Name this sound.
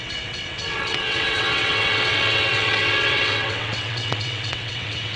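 train horn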